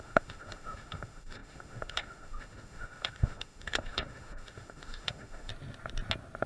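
Footsteps of someone walking along a grassy, wet riverside path: scattered irregular taps and crunches over a steady background hum.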